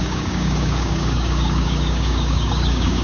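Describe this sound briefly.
Released water running and trickling across gravel and grass.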